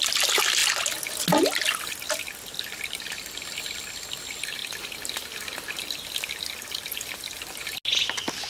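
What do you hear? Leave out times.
Water trickling and dripping from a split-bamboo pipe into a shallow pool.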